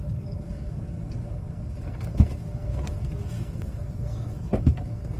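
Steady low rumble of road and engine noise heard inside a car driving slowly. Two brief knocks come through it, a sharp one about two seconds in and another about four and a half seconds in.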